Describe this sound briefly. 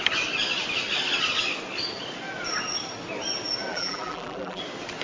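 Birds calling in the trees, parakeets among them.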